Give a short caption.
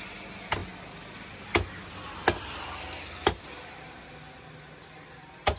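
Large knife chopping tuna on a wooden log chopping block: six sharp chops at uneven intervals, the fourth and fifth close together.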